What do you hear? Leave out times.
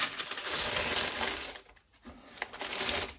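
Tissue paper crinkling and a cardboard shoebox being handled with gloved hands, the sneaker shifted about inside it. The rustling comes in bursts.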